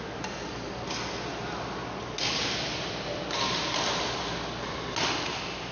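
Badminton rackets striking shuttlecocks: several sharp hits scattered through, the loudest about five seconds in, over a low hiss of the hall.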